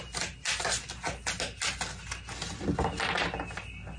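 A deck of cards shuffled by hand: a run of sharp card clicks and slaps that thins out near the end.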